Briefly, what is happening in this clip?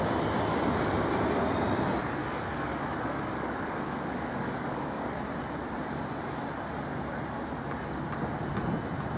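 Siemens Combino Supra low-floor trams running past close by on street track: steady rolling noise of steel wheels on rail.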